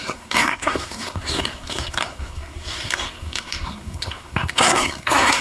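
Close-miked eating sounds of boiled dumplings in soup: irregular wet chewing and smacking, with a few louder slurps near the start and again about four and a half seconds in.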